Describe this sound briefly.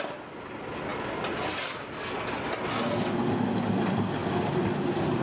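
Metal shovels scraping and scooping wet mud and gravel off a paved street in quick, irregular strokes with metallic clinks.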